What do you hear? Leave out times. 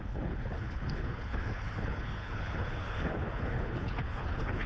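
Steady wind rushing and buffeting over the microphone of a camera on a moving racing bicycle.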